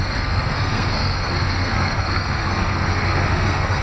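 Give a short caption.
Running noise heard from inside an R68A subway car in motion: a steady rumble of wheels on the rails over a constant low hum.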